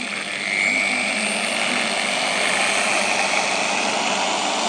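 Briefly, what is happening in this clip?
Electric motor of a mains appliance running through a homemade dimmer, its whine rising and falling in pitch as the speed is turned up and down.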